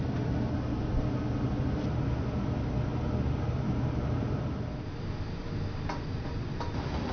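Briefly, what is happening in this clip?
Commercial kitchen sounds: a steady low hum under scattered clinks and scrapes of utensils and dishes.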